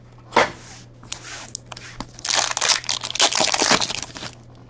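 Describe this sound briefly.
Upper Deck Trilogy hockey card box and its foil packs being torn open by hand: irregular bursts of ripping and crinkling of cardboard and wrapper.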